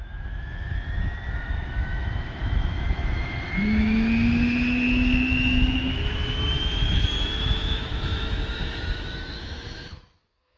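Jet airliner engines running, a low rumble under several whining tones that slowly rise in pitch. The sound cuts off abruptly about ten seconds in, and after a short silence a quieter, more distant engine sound fades in.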